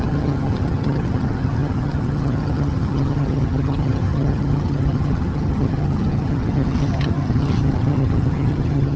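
Steady low drone of the ferry Barfleur's engines, an even hum with no change in pitch. A few faint clicks come about seven seconds in.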